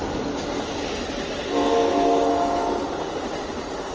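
Amtrak Coast Starlight passenger train rolling past at speed, a steady rumble of wheels on rail that slowly fades. A train horn sounds one chord about two seconds in, lasting just over a second.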